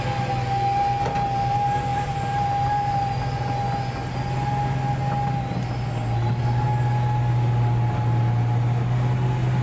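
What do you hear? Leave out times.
Heavy diesel engines working under load as an excavator pushes a Hino 500 dump truck that is struggling for grip in slippery red clay.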